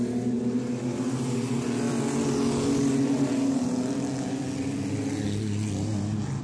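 A pack of mini-truck race trucks running laps on a short oval, several engines at racing speed at once. They grow louder as the pack passes about two and a half to three and a half seconds in, then ease off.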